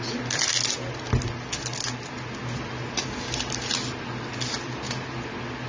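Scissors cutting open a foil trading-card pack: a crinkling cut about half a second in and a sharp click a little after a second, then soft rustling and small clicks as the wrapper and cards are handled. A steady low hum runs underneath.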